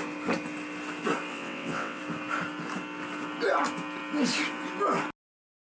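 Steady electrical buzz on the recording with a few short shouts or grunts from a person in a scuffle, loudest about four seconds in. The sound cuts off suddenly a little after five seconds in.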